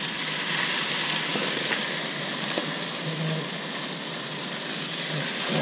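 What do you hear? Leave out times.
Speckled trout fillet sizzling steadily in a hot frying pan greased with cooking spray, with a few faint clicks.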